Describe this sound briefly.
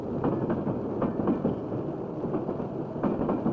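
A train running on rails: a continuous rattling noise threaded with many small clicks.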